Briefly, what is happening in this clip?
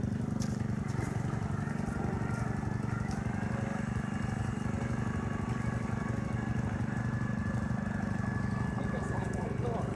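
ATV engine running steadily as the four-wheeler is driven through shallow creek water.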